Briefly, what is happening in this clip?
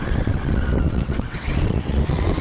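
Sensored brushless electric motor of a Losi 22 RC buggy whining as the car accelerates.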